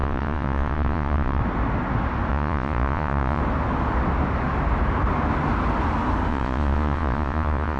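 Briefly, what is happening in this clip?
Steady outdoor urban background noise.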